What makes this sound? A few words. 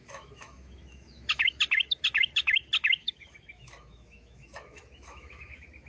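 bulbul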